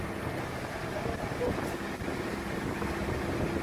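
Engine of a wooden outrigger boat running steadily while underway, a continuous low rumble with a steady hum, over wind and water noise.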